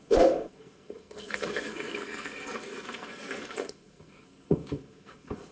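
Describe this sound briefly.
Foamy cleaning liquid poured from a cup into a plastic coolant tank sitting in a plastic basin, in several splashy pours, with scattered clicks and knocks of handling.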